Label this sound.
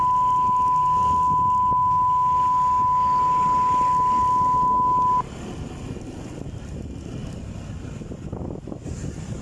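motorcycle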